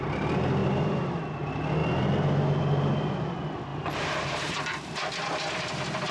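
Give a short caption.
Diesel dump truck's engine running and revving up several times as the truck moves into place and raises its bed.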